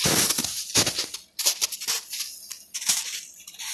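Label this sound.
footsteps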